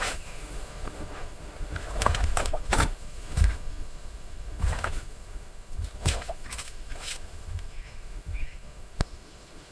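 Lake water lapping and slapping against a small inflatable boat, under a steady low wind rumble on the microphone. A few faint high chirps come in near the end.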